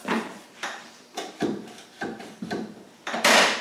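Clutch pedal and linkage being worked by hand to coax the stalled fluid through the hydraulics: a run of about seven short mechanical clunks, roughly one every half second. The last one, near the end, is the loudest and longest.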